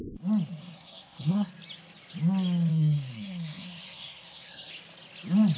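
An animal calling: four low calls that rise and fall in pitch, the third long and sliding downward, with faint short high chirps behind them.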